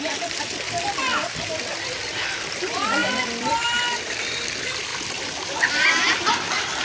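Fountain jets splashing steadily into a tiled water channel, with people's voices talking intermittently over it.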